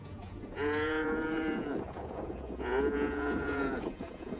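African buffalo bellowing in distress while pinned down by lions: two long calls of about a second each, with a third starting near the end.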